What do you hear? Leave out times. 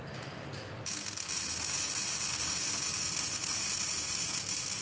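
Gas-metal-arc (MIG/MAG) welding.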